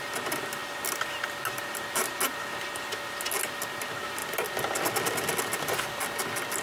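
Irregular light metallic clicks and ticks of a 3/8-inch socket ratchet and wrench being worked to unscrew a 3D printer's nozzle.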